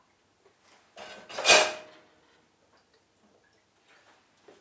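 Peanut oil being poured into a steel frying pan: one short rushing sound about a second in that swells and dies away within a second, with faint small ticks around it.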